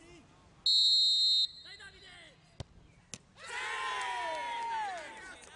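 Referee's whistle blows once for under a second. About two seconds later the penalty is kicked with a sharp knock, and a second knock follows half a second after. Then several spectators shout and cheer for nearly two seconds.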